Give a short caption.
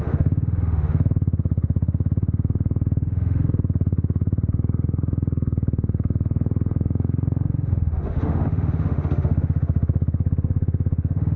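Motorcycle engine running steadily while riding over a rutted dirt track, with several short bursts of rushing, scraping noise from the wind and the rough ground.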